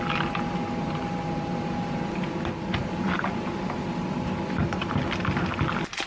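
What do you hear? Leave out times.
Ice cubes clinking and clattering into a plastic cup for iced coffee, in many quick knocks.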